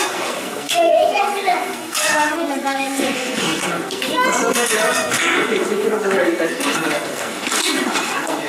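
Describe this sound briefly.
Repeated clinks and clatters of small hard objects being handled and set down, mixed with children's murmured chatter.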